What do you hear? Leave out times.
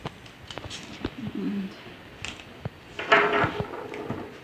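Paper handled on a tabletop while the backing strip of double-sided sticky tape is peeled off: small clicks and a few brief rustles.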